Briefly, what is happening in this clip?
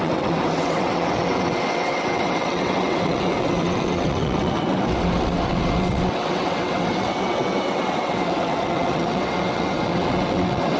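Heavy diesel engine running steadily under load as a rotator tow truck lifts a wrecked semi-truck cab on its winch cables, with a freight train rolling past.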